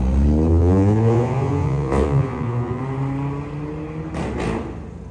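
A Volkswagen Polo hatchback's engine revving hard as the car accelerates away, its pitch climbing for about two seconds. A sharp pop comes at the top of the rev, then the engine runs lower. Two more quick pops come near the end as the sound fades.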